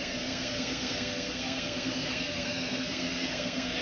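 Steady hiss with a faint low hum and a faint high tone that stops near the end: the background noise of the launch broadcast audio between announcements.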